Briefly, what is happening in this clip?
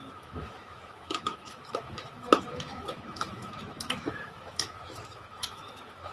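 Mouth sounds of people eating rice and chicken curry by hand: irregular sharp clicks and smacks of chewing.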